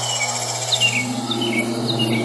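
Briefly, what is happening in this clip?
Outdoor countryside ambience.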